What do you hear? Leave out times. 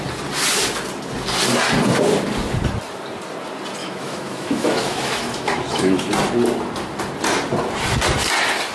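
Large corrugated cardboard TV carton being opened and handled: irregular knocks, bumps and scraping of cardboard.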